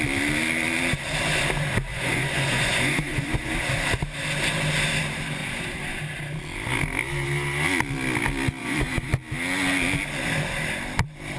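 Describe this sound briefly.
KTM 350 SX-F's single-cylinder four-stroke motocross engine ridden hard, revving up and falling off over and over as the rider works the throttle and gears, heard from a helmet-mounted camera.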